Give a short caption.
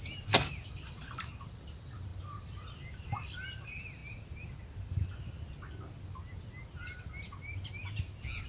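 Steady, high-pitched chorus of insects.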